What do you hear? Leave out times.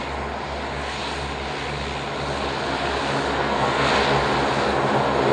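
Saab 340 AEW&C twin-turboprop aircraft taxiing and lining up on the runway, its engines running at low taxi power: a steady propeller drone with a high whine.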